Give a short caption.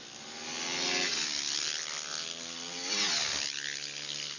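Dirt bike engines revving hard as the motorcycles race past, the pitch climbing and dropping again and again.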